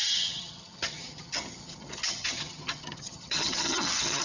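Loud air impact wrench, an Ingersoll Rand 231C half-inch, taking out a 21 mm brake caliper bracket bolt. A short burst right at the start is followed by metal clicks, then the wrench hammers for about two seconds near the end.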